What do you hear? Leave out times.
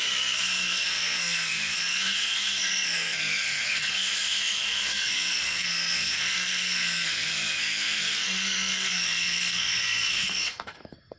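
Circular saw cutting through a 4x4 in two cuts.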